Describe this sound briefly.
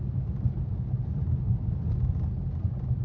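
Dodge Charger SRT's V8 running at a steady cruise, heard from inside the cabin as a continuous deep rumble. Tyres hiss on the rain-wet road.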